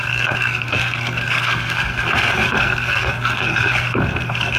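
Light taps and knocks from puppies scrambling around a pen, the strongest about two seconds in, over a steady background hum.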